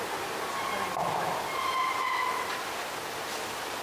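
Distant fireworks shells bursting: two sharp bangs, about a second in and near the end, each with a short echoing tail. Faint drawn-out tones sound between them.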